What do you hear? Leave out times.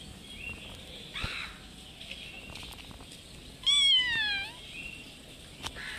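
Cats meowing again and again, about fifteen short, high-pitched calls that rise and fall in pitch. The cats are begging for food.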